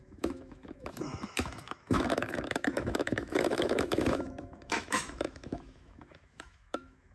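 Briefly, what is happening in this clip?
Handling on a wooden desk: several sharp knocks and clicks, with stretches of rubbing and rustling in between, as tools and lock parts are moved about and the camera is repositioned.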